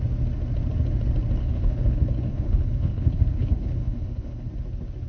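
A faint, uneven low rumble, like a vehicle engine or distant traffic, fading away near the end.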